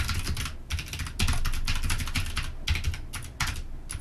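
Computer keyboard typing: quick, irregular runs of keystrokes with a few brief pauses.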